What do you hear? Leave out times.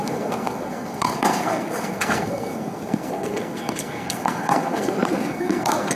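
Rubber handball being struck by hand and rebounding off a concrete wall in a one-wall handball rally.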